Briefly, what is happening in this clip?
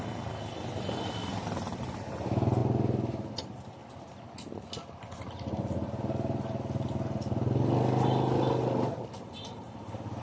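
Small motorcycle engines running.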